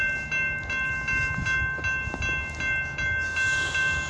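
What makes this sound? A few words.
crossing bell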